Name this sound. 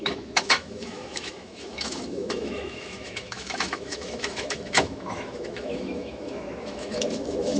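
wheel hub bearing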